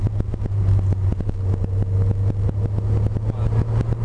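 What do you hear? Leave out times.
Lancia Delta's engine and road noise heard from inside the cabin while driving.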